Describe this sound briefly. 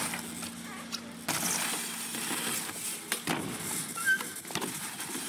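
BMX bike riding a quarter-pipe ramp: tyres rolling across the ramp with a low hum, and several sharp knocks as the wheels hit the ramp.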